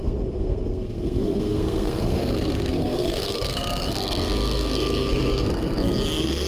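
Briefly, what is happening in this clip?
Yamaha Grizzly 700 quad's single-cylinder four-stroke engine heard from on board while riding over sand, the engine note rising and falling with the throttle.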